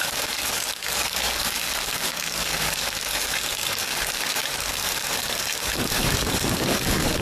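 Heavy rain hissing steadily on the ground and deck. About five and a half seconds in, wind buffets the microphone, adding a low rumbling noise.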